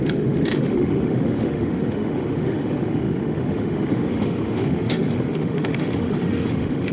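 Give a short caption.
A steady low rush, with a few short sharp clicks as the popper's treble hooks are worked out of a caught trevally's mouth.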